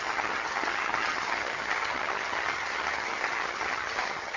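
Concert audience applauding, a dense, steady clapping that fades out near the end.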